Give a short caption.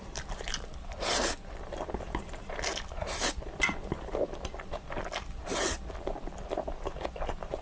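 Close-up eating sounds: chewing and crunching of instant black bean noodles with sliced green chili peppers, with many small mouth clicks and a few louder slurps of the noodles.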